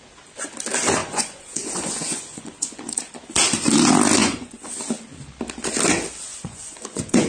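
A cardboard shipping box being opened by hand, a pen scraping along and slitting its packing tape, with rustling and tearing of tape and cardboard in short bursts. The loudest is a sharp snap about three and a half seconds in, followed by about a second of louder tearing.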